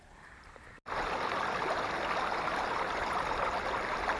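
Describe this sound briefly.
Mountain stream pouring over a small rock-ledge cascade.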